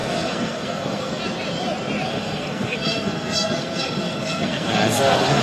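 Stadium crowd at a football match: a steady din of many voices that swells near the end.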